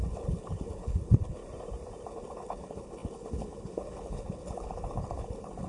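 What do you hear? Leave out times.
Shallow stream water heard through an underwater camera housing.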